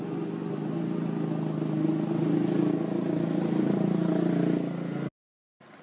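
An engine running steadily, cutting off suddenly about four and a half seconds in, followed by a moment of silence and a fainter background.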